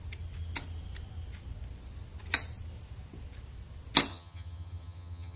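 Two sharp clicks about a second and a half apart, with faint ticking around them, as a 9-volt battery's clip is connected to a 12-volt solenoid door lock. The battery is too weak and nearly flat to drive the lock properly.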